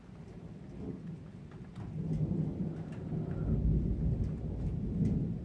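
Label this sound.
thunder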